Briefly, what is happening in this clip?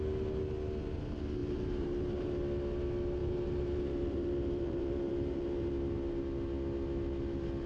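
Aprilia Tuono V4 motorcycle engine running under way at steady revs.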